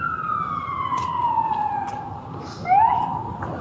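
Emergency-vehicle siren wailing: a long tone falls slowly in pitch over about two seconds, then rises again quickly about three seconds in and holds.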